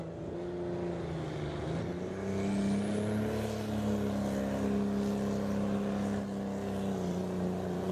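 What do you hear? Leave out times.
Dodge Ram diesel pickup pulling a sled at full throttle.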